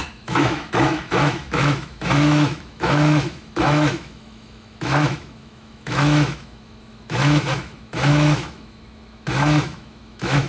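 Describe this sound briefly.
Stick blender whirring in short on-off pulses as it mixes melted oils for lotion bars.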